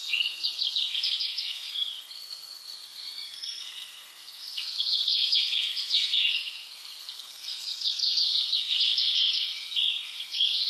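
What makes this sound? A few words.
birds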